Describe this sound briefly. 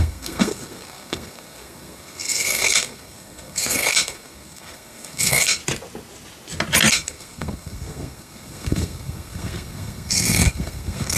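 Hands handling and cutting fabric scraps and paper for a journal cover.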